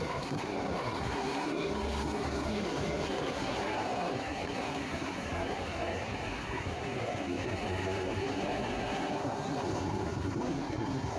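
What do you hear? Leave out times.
Doosan excavator's diesel engine running under load as it digs and dumps buckets of soil into a tractor trolley.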